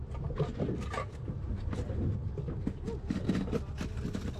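Boat engine running with a steady low rumble, with scattered sharp knocks on the deck and faint voices.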